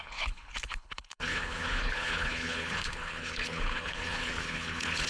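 A few knocks of handling against the camera, then, after a sudden cut-out about one and a half seconds in, a small open boat's outboard motor running steadily at speed. Spray hisses along the hull, and the hull slaps on the waves now and then.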